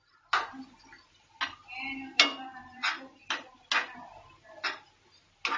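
Plastic spoon stirring a wet onion mixture in a non-stick pan, knocking and scraping against the pan about eight times at an uneven pace.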